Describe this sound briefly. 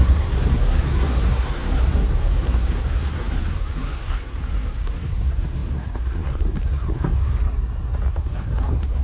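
Small four-wheel-drive engine and drivetrain rumbling loudly from inside the cab as it drives through a muddy water hole.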